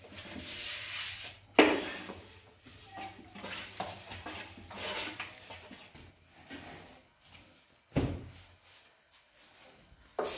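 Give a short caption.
Thin wooden rolling pin rubbing and tapping on a round wooden board as flatbread dough is rolled out.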